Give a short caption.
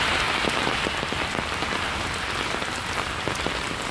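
Steady rain falling on surfaces, with a few sharp drips or knocks.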